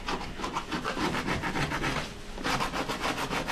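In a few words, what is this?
scrubbing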